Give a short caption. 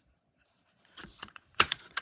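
Mechanical keyboard spacebar with a white-and-grey marbled keycap being pressed again and again.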